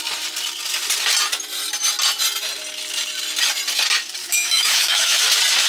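Shards of broken thick glass clinking and rattling against each other as they are handled, with a denser, louder stretch of rattling near the end.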